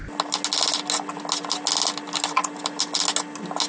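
Knife slicing small potatoes on a wooden cutting board: a run of quick, irregular taps and clicks of the blade striking the board, over a faint steady hum.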